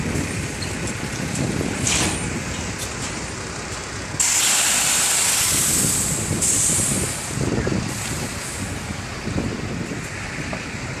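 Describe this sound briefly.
Tractor-trailer pulling double loaded flatbed trailers, its diesel engine running slowly while maneuvering.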